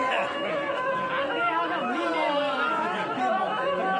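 Several people talking over one another in a lively chatter during a pause in the singing.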